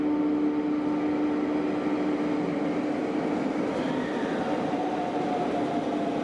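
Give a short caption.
JR West 521 series AC/DC electric multiple unit at a station: a steady electrical hum made of several held tones.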